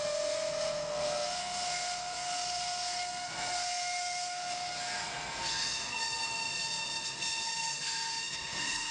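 1998 Hyd-Mech S-25P horizontal band saw blade cutting through metal under coolant: a steady hiss with a whistling whine whose pitch steps up slightly about one and a half seconds in, then jumps higher with added overtones near six seconds in.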